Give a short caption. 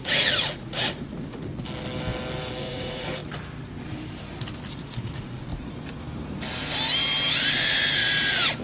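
Cordless drill/driver driving screws through an RV water heater flange into the sidewall.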